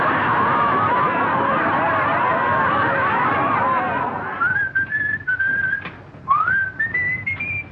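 A classroom full of boys laughing loudly together, fading out about four seconds in. Then a tune is whistled in clear single notes, with a quick upward scoop about six and a half seconds in and the notes stepping higher toward the end.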